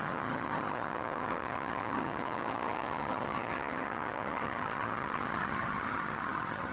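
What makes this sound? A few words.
traffic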